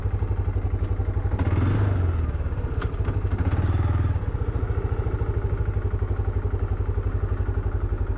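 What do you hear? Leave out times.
Off-road vehicle engine running steadily on a trail ride, with a fast even firing pulse.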